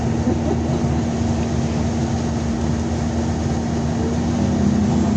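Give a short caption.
Cabin noise inside a NABI 60-BRT articulated bus under way: a steady drone of engine and road with a constant hum.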